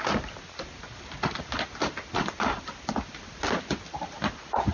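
A kitten's claws hooking into and pulling on fabric curtains as it climbs, giving an irregular run of soft scratches and ticks as the claws snag the cloth.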